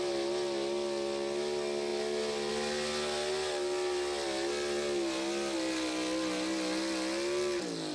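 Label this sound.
truck engine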